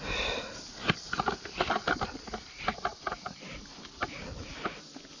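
Footsteps and shoe scuffs on bare rock: irregular knocks and scrapes, about two or three a second, over a faint steady hiss.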